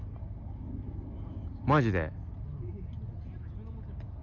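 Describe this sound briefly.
Steady low rumble of wind on the microphone.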